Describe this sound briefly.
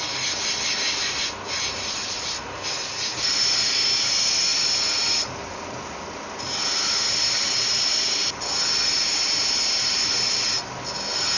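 A multi-wheel cabochon grinding machine runs with a steady hum while an agate stone is pressed against its wet spinning wheels over and over.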